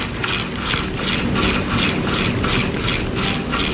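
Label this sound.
fishing reel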